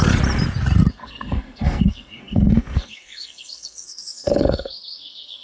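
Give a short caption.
Jaguar calling: one long low call.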